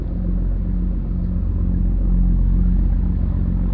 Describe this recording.
Fishing boats, Traveling through, Sony PCM D50 + Soundman OKM II